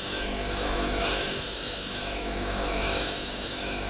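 Bench buffing machine running with a felt wheel charged with polishing compound, a steel travisher blade's inside bevel held against it: a steady high hiss of the blade on the wheel over the motor's hum. This is stropping, taking the burr off the freshly ground edge.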